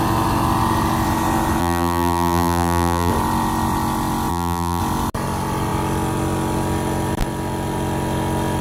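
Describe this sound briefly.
Ironman Air Champ Pro 12 V portable air compressor running steadily while it inflates a 4x4's tyre: a loud, even motor hum with a clear pitch.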